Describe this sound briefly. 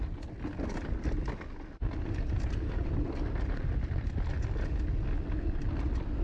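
Mountain bike ridden along a dirt singletrack trail: tyres rolling over dirt and roots under a steady low rumble, with frequent rattles and clicks from the bike as it runs over bumps.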